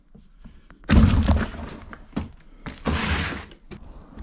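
A steel sawmill bandsaw blade, freshly sprung out of its coil, is handled and clatters twice: once about half a second in and again about two and a half seconds in, with the second burst more of a rattling scrape.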